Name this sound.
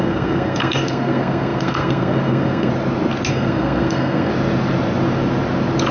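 mouse and keyboard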